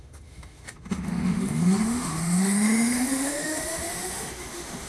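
Kunray 3000 W 72 V brushless electric go-kart motor pulling away from a standstill in its medium power mode. A whine starts about a second in and rises steadily in pitch for about three seconds as the kart speeds up, then fades as it moves off. A few faint clicks come before it.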